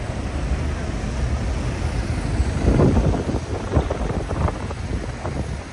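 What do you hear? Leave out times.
Busy city street ambience.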